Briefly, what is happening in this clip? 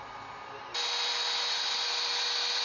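A Creality Ender-3 Pro 3D printer running faintly, a steady low whine.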